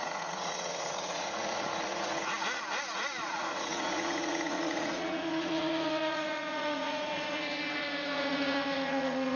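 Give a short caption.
Truck-mounted crane's engine running as it lifts a cut section of redwood trunk.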